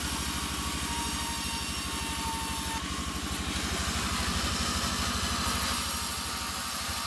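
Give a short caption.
Sawmill band saw running steadily, its blade cutting albasia wood into rafters over the steady hum of the machine's drive.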